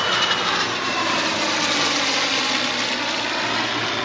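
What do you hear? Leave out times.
An F-22 Raptor and two P-51 Mustangs flying past in formation: the steady drone of the Mustangs' Merlin V-12 engines and propellers blended with jet engine noise.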